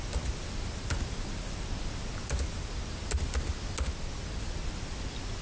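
Keystrokes on a computer keyboard: a handful of separate key presses, unevenly spaced, as a word is typed letter by letter over a steady hiss.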